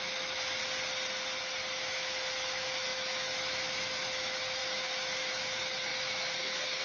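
Electric drill clamped in a homemade screw-fed rail-drilling frame, running steadily as its bit cuts into a steel rail cooled with poured water. Its steady motor whine sits over constant cutting noise.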